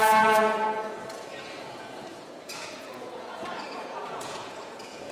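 A loud, steady signal tone at one fixed pitch, fading away about half a second in. After it the echoing ambience of a large hall, with a few sharp knocks.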